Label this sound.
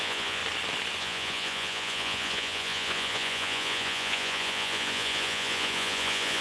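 rain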